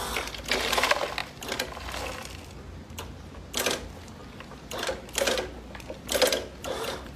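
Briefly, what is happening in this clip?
Electric gear motors of a large toy RC excavator whining in a series of short bursts and longer runs as the boom, arm and bucket move.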